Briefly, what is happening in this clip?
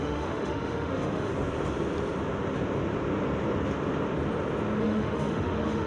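R62A subway car running through a tunnel, with a steady rumble and rattle of wheels on track.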